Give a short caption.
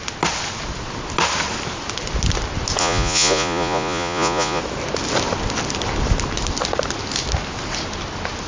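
Small campfire of pine twigs and fatwood kindling crackling as it catches, with sharp, irregular pops throughout.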